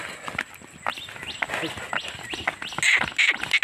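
Hooves of a Hallikar bull clopping on an asphalt road as it walks. Scattered at first, the knocks turn into a loud, quick, even run of steps about three seconds in.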